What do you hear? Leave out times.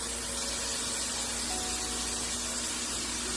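Mixed vegetables stir-frying in a stainless steel pot: a steady, loud sizzling hiss.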